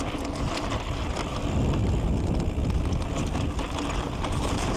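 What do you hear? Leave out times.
Mountain bike riding over a dry dirt trail: tyres crunching over dirt and loose debris, with the bike rattling and clicking over bumps.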